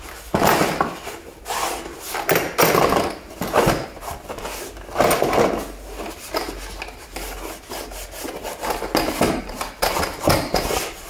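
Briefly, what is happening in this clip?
Irregular hand rubbing and scrubbing on a hard plastic power-tool case while it is being cleaned, with a few louder scrapes and light knocks.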